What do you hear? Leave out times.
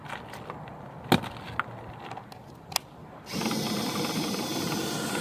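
Cordless drill spinning a flexible dryer-vent cleaning rod inside a clogged rooftop dryer vent duct. It runs in a couple of short bursts.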